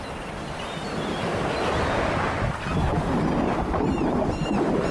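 Small surf washing on the shore and water splashing around a paddleboard as it is launched and climbed onto, louder and choppier in the second half, with wind buffeting the microphone.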